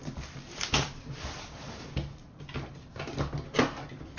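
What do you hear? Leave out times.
Plastic shrink wrap being cut and pulled off a sealed metal trading-card tin, crinkling in irregular crackles, with clicks and taps as the tin is handled and opened.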